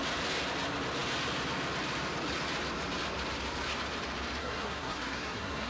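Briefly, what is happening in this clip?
Freight train pulling out: diesel locomotives pass with a steady low engine drone and rumble. The string of freight cars follows.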